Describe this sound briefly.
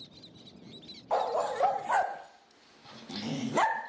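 A dog barking.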